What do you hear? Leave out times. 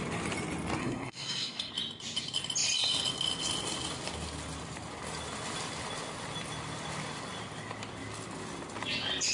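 Clear plastic bag of mixed parrot seeds and nuts crinkling as it is handled and tipped, with seeds rattling into a ceramic bowl.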